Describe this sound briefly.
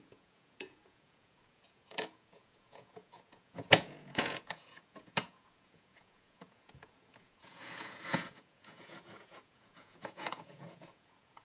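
Handling noise of small objects on a desk: scattered clicks and knocks of plastic cases being picked up and set down, with short stretches of rustling in between.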